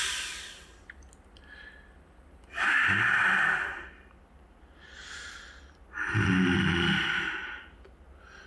Sound effects > Human sounds and actions
Male annoyance impatience sigh